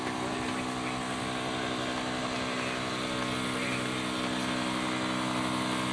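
A steady engine drone holding one pitch throughout.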